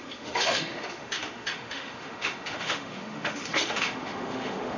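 Metal clamps clinking and knocking against each other on a wall-mounted clamp rack as they are sorted through and lifted off, a scatter of sharp clatters.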